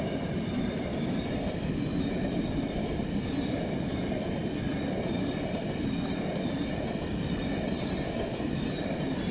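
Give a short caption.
Long freight train of empty flat wagons rolling past close by: a steady heavy rumble of wheels on rail, with a continuous high-pitched squeal from the wheels over it.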